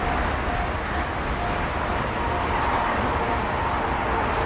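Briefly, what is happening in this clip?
Steady outdoor background rumble like distant traffic, with a faint pulsing tone that comes and goes.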